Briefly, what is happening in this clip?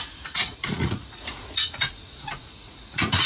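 Truck tyre repair work.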